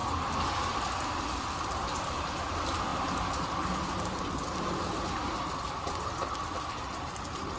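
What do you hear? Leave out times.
Steady rain falling, with many small drops ticking close by.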